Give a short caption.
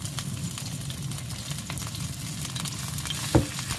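Chive-pancake (buchujeon) batter with shrimp and carrot sizzling as it fries in a non-stick frying pan.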